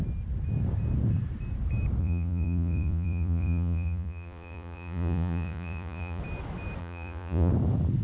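Paragliding variometer beeping, a few short beeps a second at a slowly rising pitch: the instrument's signal that the glider is climbing in lift. Heavy wind rumble on the microphone runs underneath and is the loudest sound.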